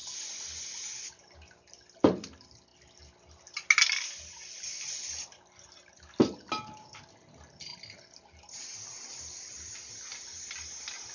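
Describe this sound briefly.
Aerosol spray paint can hissing in several separate bursts.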